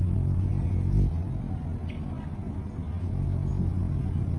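Hummingbird's wings humming, a steady low hum as it hovers and flies in close to a hand-held feeder, with one short high tick about two seconds in.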